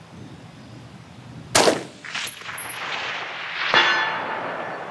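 A single rifle shot about two seconds in, which echoes. It is followed by a rising swell that ends in a sharp metallic clang, which rings and fades out.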